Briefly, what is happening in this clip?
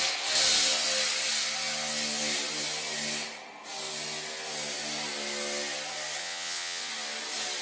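Drum floor sander running, its drum grinding paint and wood off floorboards: a steady motor hum under a loud rasping hiss.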